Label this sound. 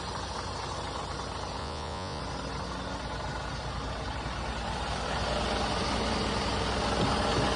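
truck engine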